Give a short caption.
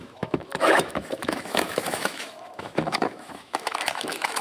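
Hands opening a cardboard trading-card box and handling a foil-wrapped card pack: an irregular run of rustles, crinkles and light knocks.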